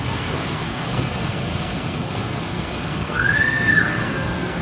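Steady outdoor background noise, with one high whistle-like call about three seconds in that rises, holds briefly and falls away.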